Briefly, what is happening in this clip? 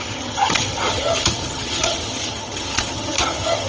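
Hand threshing.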